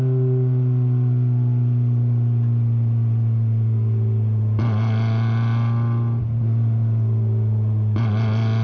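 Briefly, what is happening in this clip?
A Mazda race car's engine heard from on board at high revs under load, holding a high steady pitch with brief dips.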